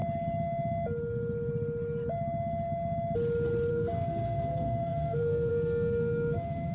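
Railway level-crossing warning alarm sounding a two-tone signal, a higher and a lower note alternating about once a second, warning of an approaching train. Underneath is the steady low rumble of motorcycle engines idling at the crossing.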